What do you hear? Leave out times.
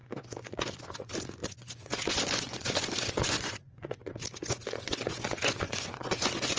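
Thin plastic wrap crinkling and tearing as it is peeled off a puzzle cube, in irregular bursts with short pauses and many sharp clicks of hard plastic boxes being handled.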